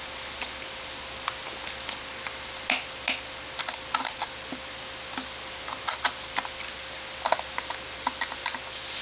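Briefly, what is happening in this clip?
Irregular clicks and clacks of hard plastic and metal parts knocking together as a vacuum cleaner's motor and mounting brackets are handled and fitted into the machine's head.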